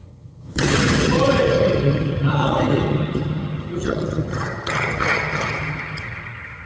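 A cricket bat striking the ball with one sharp crack about half a second in, ringing in a large echoing hall. Men's voices shout after the hit, with a few lighter knocks among them.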